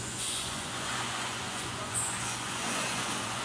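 Injection moulding machinery humming steadily on the factory floor, with two short hisses about half a second and two seconds in.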